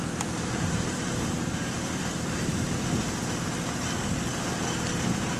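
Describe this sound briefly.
An engine running steadily at an even pitch.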